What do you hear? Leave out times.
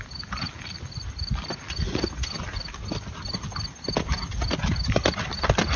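A horse trotting on a gravel ring, its hoofbeats crunching in a steady, even rhythm.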